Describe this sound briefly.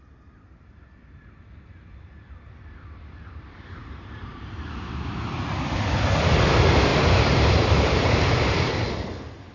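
JR West 923-3000 series Doctor Yellow Shinkansen inspection train passing at high speed on a viaduct.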